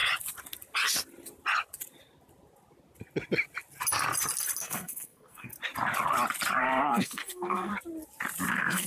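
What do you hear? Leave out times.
Three puppies play-fighting, growling in irregular bursts.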